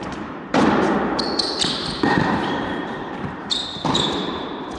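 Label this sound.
tennis ball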